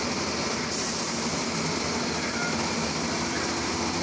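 Heavy diesel dump-truck engine running steadily at idle, with a loud even hiss over it.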